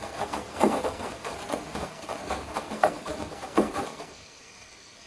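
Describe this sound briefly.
Candy GO4 1274 LH GrandO Plus front-loading washing machine in its wash phase: the drum turns, tumbling wet laundry with sloshing water and irregular soft knocks.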